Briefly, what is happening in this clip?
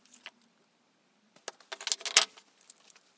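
Light knocks and clicks of wood and tools being handled.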